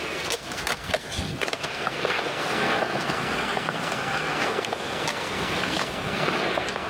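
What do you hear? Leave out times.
Skateboard wheels rolling over concrete with a steady grinding rumble, broken by sharp wooden clacks of the board being popped and landing.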